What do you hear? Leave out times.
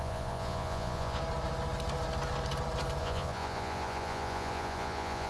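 A KrAZ six-wheel-drive army truck's V8 diesel running steadily under load while it tows a crawler tractor.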